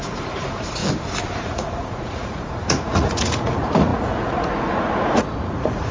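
Light knocks and rustling as a plastic front splitter is held against a car's front bumper and taped in place with masking tape. There are a handful of short taps, the sharpest about three and a half seconds in.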